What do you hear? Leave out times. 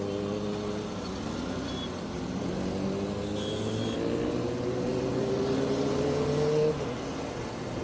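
Motorcycle engine running under way over steady wind rush.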